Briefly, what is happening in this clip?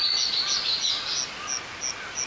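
Autumn forest ambience.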